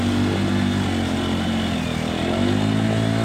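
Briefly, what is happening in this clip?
ATV engine held at high revs while its tyres spin in deep mud, throwing it.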